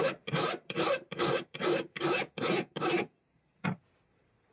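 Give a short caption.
A flat block rubbed by hand across the face of an old steel file.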